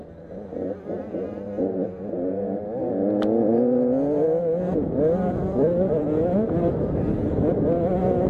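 Several 85cc motocross bikes racing, their engines revving up and down in overlapping notes, growing louder about three seconds in.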